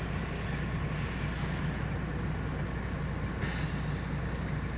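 Heavy truck's diesel engine running steadily, heard inside the cab as a low rumble while the truck rolls downhill on a gravel road. A steady hiss joins in about three and a half seconds in.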